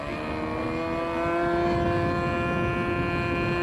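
Radio-controlled flying lawnmower model aircraft, its motor and propeller droning overhead. The pitch rises slightly in the first second as it gets louder, then holds steady.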